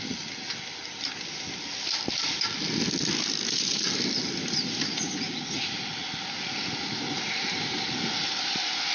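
Racing bicycles approaching and passing close: a scatter of sharp clicks about two to four seconds in, then a hiss of tyres and freewheels that rises near the end as the riders go by.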